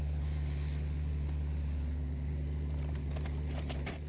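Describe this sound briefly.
Excavator engine running steadily close by.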